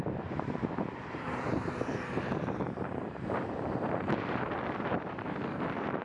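Cars driving past on a race track, engines running at speed, with heavy wind noise on the microphone.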